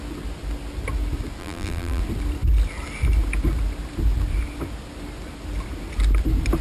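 Dull thumps and knocks against a kayak's hull as a large wahoo is handled and lifted on deck. They are loudest about two and a half seconds in and again near the end, over a low rumble of wind and water.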